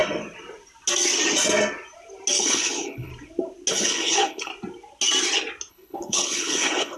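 Stirring a pan of chopped cauliflower, potato, carrot and peas into the spices: a utensil scrapes against the pan and the vegetables clatter about, in about seven strokes roughly a second apart.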